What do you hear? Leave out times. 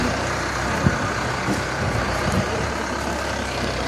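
An engine running steadily with a low hum under outdoor background noise.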